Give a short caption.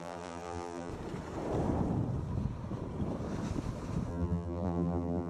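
Steel runners of an ALS Supersport luge scraping and hissing over a packed-snow toboggan run, with wind buffeting the microphone.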